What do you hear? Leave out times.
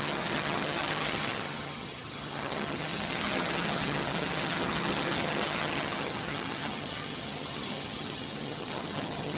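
Ocean surf.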